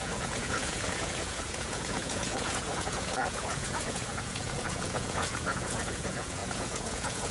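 A flock of domestic ducks gives scattered soft calls, with one louder call about three seconds in.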